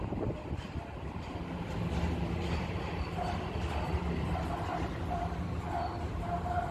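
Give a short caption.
Tokyo Metro Marunouchi Line subway train pulling into the platform and braking to a stop, its running noise carrying a steady hum.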